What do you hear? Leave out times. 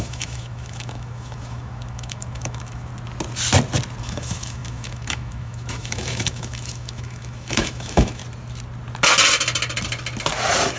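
Cardboard shipping box being opened by hand: packing tape peeled and ripped off, cardboard flaps and packing paper crinkling, with scattered sharp taps and knocks against the box.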